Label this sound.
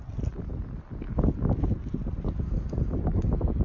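wind noise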